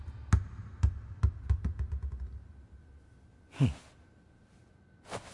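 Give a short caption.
Volleyball bouncing to rest, the knocks coming quicker and fainter until they die out.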